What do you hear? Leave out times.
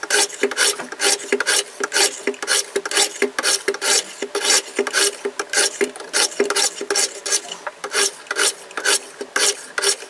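Diamond sharpening plates of a KMFS Rival sharpener rasping along a steel knife edge from both sides at once.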